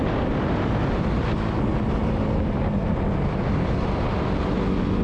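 Motorcycle engine running at a steady pace on the move, with wind blowing across the microphone.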